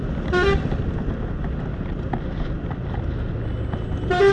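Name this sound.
vehicle horn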